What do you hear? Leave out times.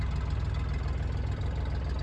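Hanomag 300A compact tractor's diesel engine running steadily at low speed, with an even, rapid pulsing.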